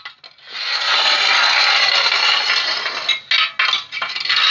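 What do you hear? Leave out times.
A long metal rod scraping ash and soot build-up from inside a rocket pellet stove's tube: a few sharp clicks.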